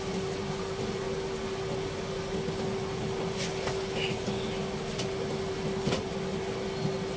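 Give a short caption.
Pork ribs simmering in sauce in a wok: soft bubbling and hiss over a steady hum from the cooktop, with a few faint clicks.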